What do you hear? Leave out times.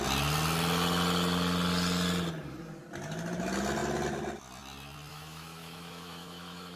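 Mitsubishi 4D31 four-cylinder diesel engine of a wooden cargo boat running hard under load, its revs rising and falling several times as the throttle is worked.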